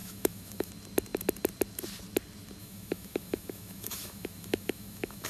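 Stylus tip tapping and clicking on a tablet's glass screen while handwriting: a quick, irregular run of light ticks over a faint, steady low hum.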